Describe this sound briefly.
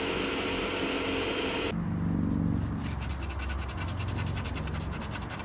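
Sandblast gun hissing steadily in a blast cabinet as it strips small metal coffee-grinder parts, the sound changing abruptly at several cuts between clips.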